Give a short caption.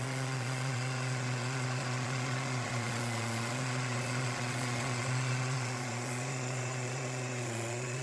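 Stihl MS880 two-stroke chainsaw running steadily while ripping a slab along a large oak trunk in an Alaskan chainsaw mill with a 64-inch bar.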